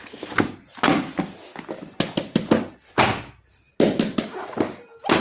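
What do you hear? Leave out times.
Schoolbooks being set down and stacked one on another: irregular thunks and handling clatter, with a few indistinct voice sounds.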